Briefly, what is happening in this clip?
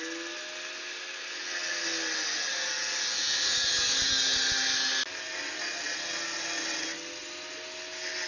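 Angle grinder with a cut-off disc cutting through steel rectangular tube: a loud, high-pitched hissing screech over the motor's whine, which sags and recovers as the disc bites.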